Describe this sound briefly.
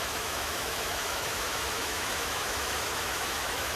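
Water rushing over the top of a waterfall (Burney Falls), heard close as a steady full-range rush with a low rumble.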